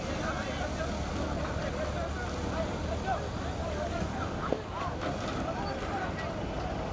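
Crowd chatter, many voices at once, over the steady low running of a mobile crane's engine as it lifts and swings a heavy load.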